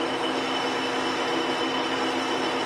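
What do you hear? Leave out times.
Metal lathe running steadily while a boring bar cuts inside a bore of a part held in a four-jaw chuck.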